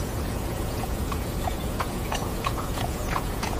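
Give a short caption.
Horse hooves clip-clopping at a steady walking pace, a run of short even knocks, over a steady low rumble of a carriage ride in the rain.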